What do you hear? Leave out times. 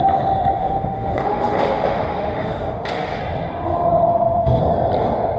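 Ice hockey skates scraping and carving on rink ice, with sharp clacks of sticks and puck now and then.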